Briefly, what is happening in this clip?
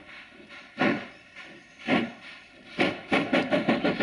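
JS class 2-8-2 steam locomotive working hard to start a heavy coal train.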